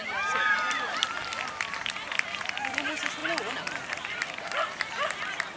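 Indistinct voices of bystanders talking, with scattered light clicks.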